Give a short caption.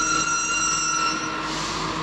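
Santiago Metro Line 2 train moving through the station: a steady running rumble with several high whining tones that come and go.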